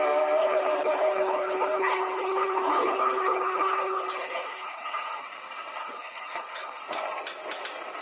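Victrola VV 8-4 acoustic phonograph playing a 78 rpm record: a held chord sounds for about five seconds and then fades away, leaving surface crackle and clicks, with one sharp click near the end.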